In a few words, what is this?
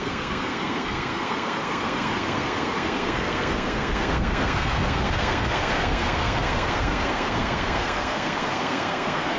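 stream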